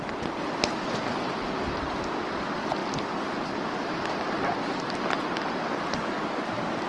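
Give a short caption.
A river rushing steadily over a gravel bed.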